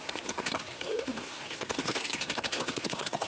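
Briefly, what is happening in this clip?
Several small black pigs eating shredded banana stem, with rapid, wet crunchy chewing and chomping that comes in quick runs.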